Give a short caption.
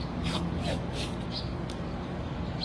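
Cloth tape being pulled off the roll and torn.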